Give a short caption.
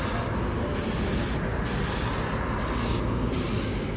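Aerosol can of white Plasti Dip rubber coating spraying, a continuous hiss as it is swept over the propellers.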